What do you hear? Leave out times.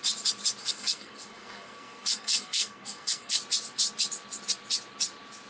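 Soft pastel stick stroked quickly back and forth on paper.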